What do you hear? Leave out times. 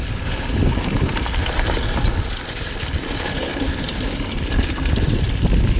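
Wind buffeting the microphone over the rumble and rattle of bicycle tyres running fast down a rough trail.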